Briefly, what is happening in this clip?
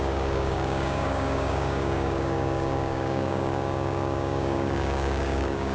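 Paramotor's two-stroke engine and propeller running steadily in flight, heard close up from the pilot's harness.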